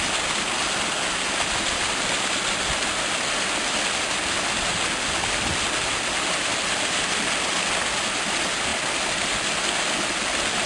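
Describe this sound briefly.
A fast mountain stream rushing steadily.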